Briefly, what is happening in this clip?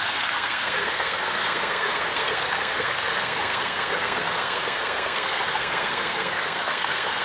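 Small garden-pond waterfall running steadily, water spilling over stacked rocks into the pond.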